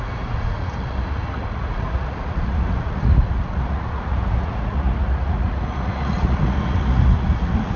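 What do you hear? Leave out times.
Wind rushing over the microphone of a camera riding along on a moving bicycle.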